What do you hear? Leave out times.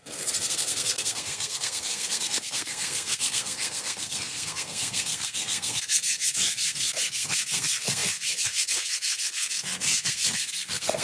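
Stiff-bristled brush scrubbing a wet, soap-foamed rug in fast, short back-and-forth strokes: a quiet, steady bristly scratching.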